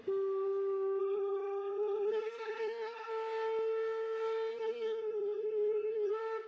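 Steam locomotive whistle blowing one long blast of about six seconds, a single steady note that steps up slightly and grows fuller partway through, then cuts off.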